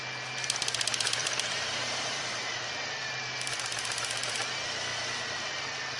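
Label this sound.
car engine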